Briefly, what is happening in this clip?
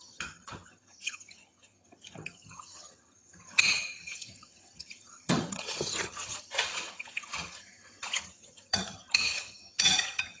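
Metal spoon scraping and clinking against a ceramic plate while scooping up rice and soup, in short irregular strokes.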